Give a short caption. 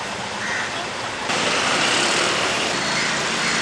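Road traffic noise of heavy city traffic: cars, trucks and motorcycles running past, with a vehicle horn tooting. The sound changes abruptly several times.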